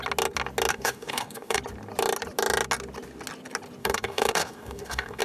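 Hammer striking the end of a big screwdriver that is used as a chisel on a plywood subfloor: a quick, uneven run of sharp taps, several a second, with brief pauses.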